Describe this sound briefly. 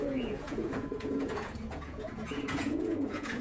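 Several domestic pigeons cooing over and over, their calls overlapping, with light clicks and rattles from a wooden-and-wire loft cage door being handled.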